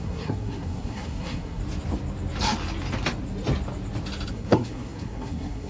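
Light clicks and knocks of a knife cutting ripe papaya by hand and of the pieces being dropped into a bowl, with one sharper knock about three-quarters of the way through.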